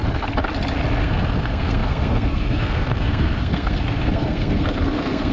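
Wind buffeting the microphone and mountain bike tyres rolling fast over a dirt and gravel trail on a descent, with a steady rumble and scattered small clicks and rattles from the bike.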